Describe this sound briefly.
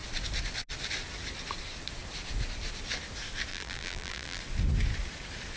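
Paper tissue rubbing against a TV remote's circuit board, wiping it clean with rubbing alcohol: a run of short scrubbing strokes.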